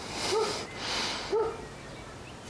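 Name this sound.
animal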